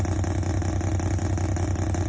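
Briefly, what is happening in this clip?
Mazda RX-7's rotary engine running steadily at low revs with a rapid, even pulse.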